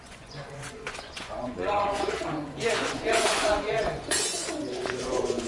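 Domestic pigeons cooing, with a short rustle a little past the middle.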